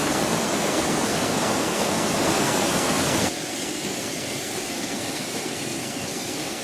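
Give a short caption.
Waterfall and rocky mountain stream rushing.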